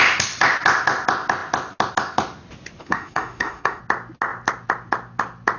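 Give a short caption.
Applause from hands clapping.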